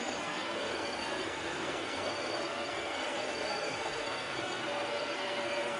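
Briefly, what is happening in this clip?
Upright carpet shampooer running as it is pushed over shag carpet: an even motor and suction rush with a steady high whine.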